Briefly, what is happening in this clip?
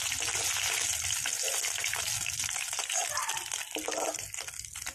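Pieces of aar catfish frying in hot mustard oil in an aluminium kadai, sizzling with many small spits and pops, and a spatula scraping the pan as the pieces are lifted out.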